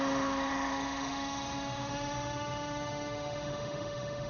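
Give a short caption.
Electric motor and propeller of a 55-inch OMP Super Decathlon RC model plane in flight.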